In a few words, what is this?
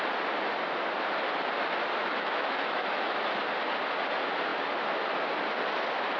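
ocean waves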